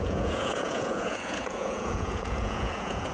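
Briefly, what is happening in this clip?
Skateboard wheels rolling over concrete, a steady rumble broken by scattered sharp clicks and ticks.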